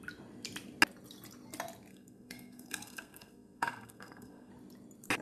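Metal spoon stirring a milky drink in a glass bowl: soft liquid sloshing with scattered light clinks of the spoon against the glass, one sharper clink about a second in.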